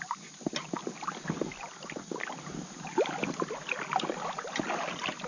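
Shallow creek water splashing and trickling close by, many small irregular splashes over a steady rush.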